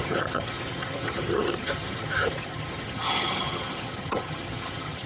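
Grasshoppers chirping in the streamside grass, a steady high pulsing about twice a second. A single sharp click sounds about three-quarters of the way through.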